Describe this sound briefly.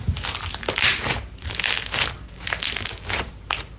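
Crinkling and crumpling of something being handled, in irregular bursts of sharp crackles.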